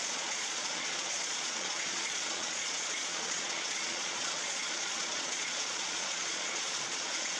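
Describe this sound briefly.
Rain falling on an iron roof: a loud, steady hiss that does not let up.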